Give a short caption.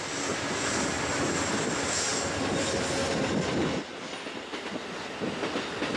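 An Amtrak passenger train of bi-level Superliner cars passes close by at speed, its wheels clicking rhythmically over rail joints.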